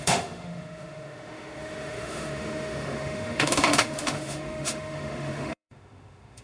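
Oven fan humming steadily with a held tone, while a metal baking tray clanks as it is pulled out about a third of half a second in and knocks a few times as it is set down about three and a half seconds in. The hum cuts off abruptly near the end, leaving quieter handling.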